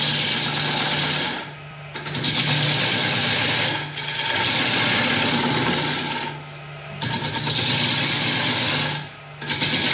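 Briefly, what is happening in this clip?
A turning tool cutting a large wooden bowl blank spinning on a wood lathe.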